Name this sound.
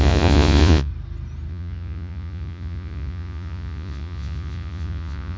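freight train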